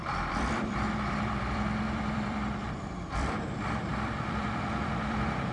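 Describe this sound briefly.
Heavy diesel earthmoving machinery running steadily under load, with a back-up alarm beeping over the engine.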